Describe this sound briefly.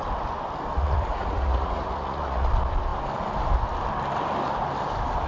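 Strong wind gusting across the microphone, with a steady rush of choppy water underneath.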